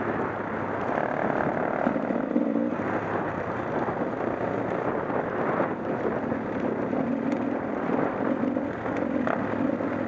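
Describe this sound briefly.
Dual-sport motorcycle engine running at low speed on a rough gravel road, its note shifting with the throttle, under a steady rush of road and wind noise.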